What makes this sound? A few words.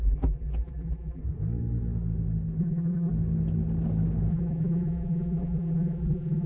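boat engine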